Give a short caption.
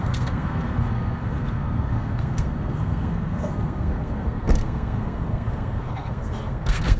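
Steady traffic noise from a nearby freeway, a continuous low rumble and hiss, broken by a few short knocks.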